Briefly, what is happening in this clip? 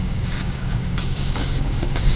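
Squares of thin magazine paper being folded in half and creased by hand.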